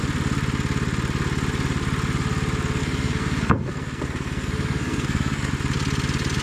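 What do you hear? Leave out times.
Petrol engine of a portable bandsaw sawmill running steadily as the band blade cuts through a log.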